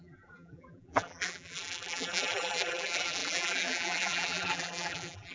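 Water poured in a steady stream into a small plastic tub that already holds water, splashing and trickling for about four seconds before tailing off. A short knock comes just before the pour starts.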